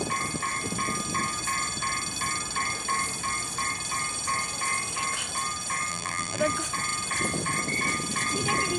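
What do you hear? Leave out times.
Level-crossing warning bell ringing in a fast, steady repeating pattern throughout, as a diesel-hauled train approaches.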